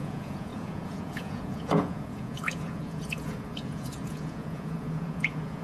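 Hand washing glutinous rice in a glass bowl of water: faint small drips and plinks of water as the rice is rubbed and stirred. One sharp knock about one and a half seconds in is the loudest sound.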